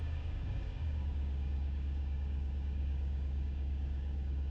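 Just-started 5.3-liter LS V8 idling steadily on its first run after a fresh oil fill, while oil pressure is being checked. Its low note settles slightly about a second in.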